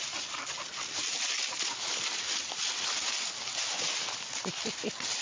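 Dogs play-wrestling on dry fallen leaves: continuous scuffling and leaf rustling, with a few brief dog vocalizations about four and a half seconds in.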